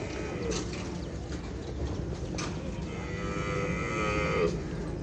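Buffalo mooing: one long call about halfway through.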